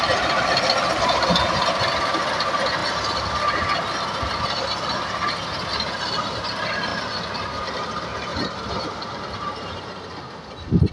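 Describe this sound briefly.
Al-Ghazi tractor's diesel engine running steadily under load as it pulls a reaper cutting standing wheat.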